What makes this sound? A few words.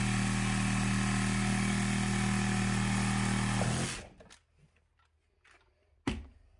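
reciprocating saw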